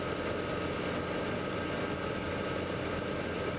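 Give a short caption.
Guimbal Cabri G2 helicopter's four-cylinder Lycoming piston engine and rotor running at a steady drone, unchanging throughout, as in level flight.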